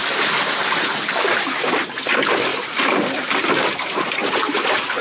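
Water splashing and sloshing in a plastic kiddie pool as a dog paws and stomps through it, in irregular splashes.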